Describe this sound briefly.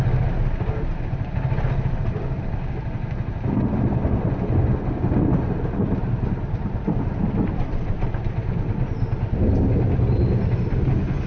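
Car driving: a steady low rumble of engine and road noise.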